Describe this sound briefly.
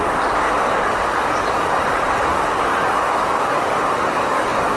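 Countryside ambience at a trackside field.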